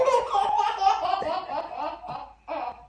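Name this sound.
baby laughing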